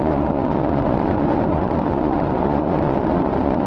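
Steady road and wind noise inside a car's cabin while cruising at highway speed, a loud, even rumble with no distinct events.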